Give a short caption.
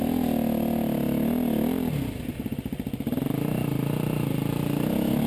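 Enduro dirt bike engines being ridden over rough trail ground.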